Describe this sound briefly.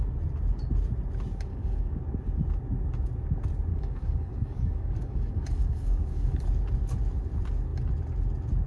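A car driving at low speed, heard from inside the cabin: a steady low rumble of engine and road noise.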